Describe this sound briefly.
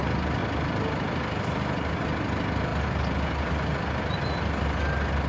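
Engine of the parasail tow vehicle running steadily.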